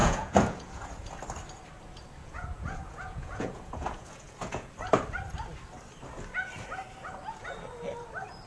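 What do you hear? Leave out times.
Hammer blows on a corrugated galvanized iron roof sheet.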